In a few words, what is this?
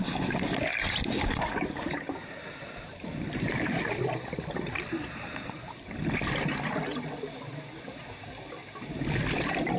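scuba regulator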